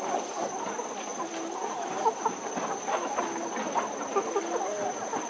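A flock of hill chickens clucking, many short calls overlapping one another.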